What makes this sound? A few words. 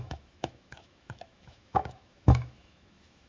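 kitchen utensils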